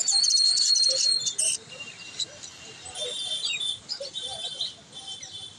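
Small caged birds chirping: a loud, rapid run of high chirps in the first second and a half, then quieter scattered chirps.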